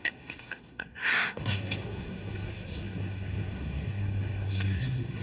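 Outdoor background: a few light clicks, then a steady low hum that starts about one and a half seconds in and swells slightly toward the end, with a couple of faint bird chirps over it.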